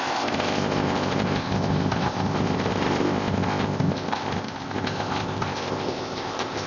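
Twister II wooden roller coaster train running along its wooden track, a loud, steady rush of rattle and wind noise on the onboard microphone. A rider's scream trails off just after the start, and another rider starts screaming near the end.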